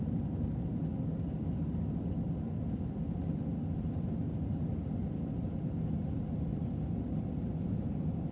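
Steady cabin noise of an Airbus A320 climbing after takeoff: a deep, even rumble of jet engines and rushing air heard through the fuselage, with a faint steady tone above it.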